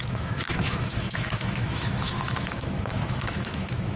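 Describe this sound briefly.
Crumpled metallic foil wrapper crinkling and crackling as it is handled, in scattered sharp crackles that come and go, over a steady low hum.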